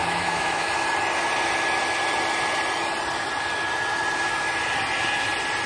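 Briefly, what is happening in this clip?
Handheld hair dryer running steadily on hot, a rush of air with a steady whine, heating a vinyl decal on an e-bike's plastic body panel to soften its adhesive.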